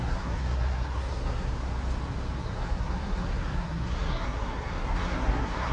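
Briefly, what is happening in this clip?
City street traffic: a steady low engine rumble, with passing vehicles swelling and fading over it several times.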